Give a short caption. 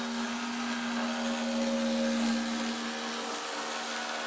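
A trim router cutting into plywood, its high whine wavering in pitch as the bit takes load.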